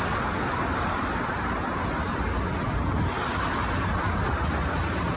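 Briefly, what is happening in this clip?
Steady outdoor city noise.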